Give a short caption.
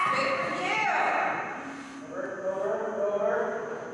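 A dog barking and yipping in a large, echoing hall, mixed with a man calling out.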